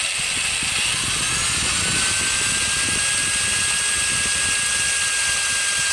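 Cordless drill running steadily with a small bit boring into hard resin, its motor whine rising slightly in pitch over the first second or so and then holding steady.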